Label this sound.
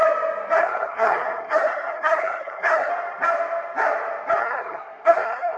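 dog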